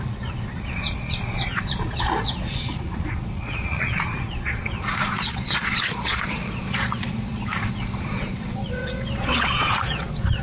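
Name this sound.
fish splashing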